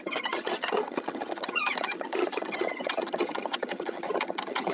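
Rapid clicks and clatter of chipboard and plastic furniture parts being handled and fitted, mixed with short high squeaky chirps near the start and about two seconds in.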